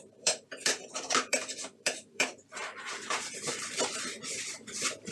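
A few sharp scrapes and taps of a small metal utility tool at the edges of a gap in the wall tile. From about two and a half seconds in, a paper towel is rubbed back and forth over the bare patch.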